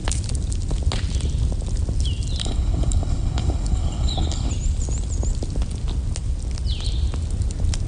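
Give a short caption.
Wood fire burning with a low steady rumble and a few sharp crackling pops.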